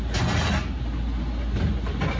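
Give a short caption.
Kitchen clatter of cookware being handled as a baking pan is got out.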